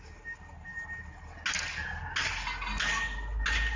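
Sharp clicks repeating at an even pace, about three every two seconds, starting a little under two seconds in, over a faint steady low hum.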